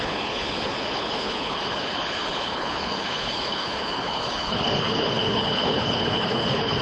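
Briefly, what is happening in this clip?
Jet fighter engine noise: a loud, steady roar with a high whine.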